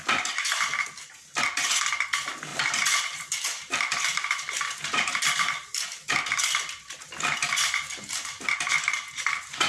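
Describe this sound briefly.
Wooden foot-treadle floor loom clattering and knocking as it is worked by hand: wooden heddle shafts, spool pulleys and beater knocking together in a rapid, continuous rattle while weaving.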